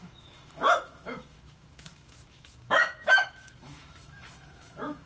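A dog barking five times: two barks about half a second in, two louder ones past the middle, and a single quieter one near the end. Between the barks come faint short hisses of a trigger spray bottle being squeezed.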